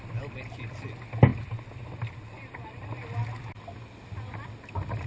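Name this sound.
water splashing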